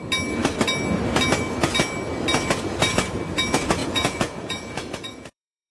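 Train rolling past, its wheels clacking over rail joints in a quick, regular rhythm of about three clacks a second; it cuts off suddenly near the end.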